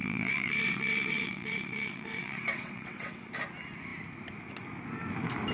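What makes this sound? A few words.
engine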